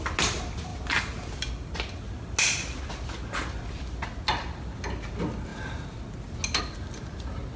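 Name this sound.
hand tools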